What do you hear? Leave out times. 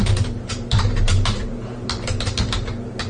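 Typing on a computer keyboard.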